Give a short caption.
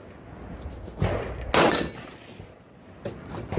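AR-15 rifle fired from a bench rest.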